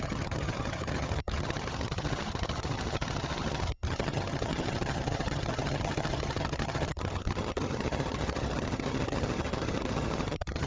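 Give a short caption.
Dense, harsh noise from a DAW playing a loop only a few milliseconds long over several layered audio tracks. It runs continuously.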